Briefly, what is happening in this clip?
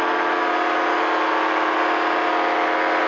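Paramotor engine and propeller running steadily at climbing power, a constant drone with no change in pitch.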